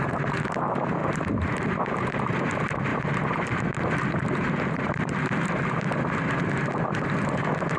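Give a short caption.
Kawasaki KLE 250 motorcycle on the move: the engine runs steadily under a loud, constant rush of wind and road noise on the microphone.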